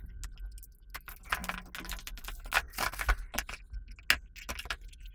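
A snap-off utility knife slitting the seal of a cardboard phone box, then the box being opened and handled: a run of irregular light clicks and crackles.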